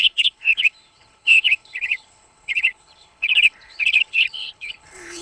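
Budgerigars chirping and warbling in quick clusters of short, high notes with brief gaps between them.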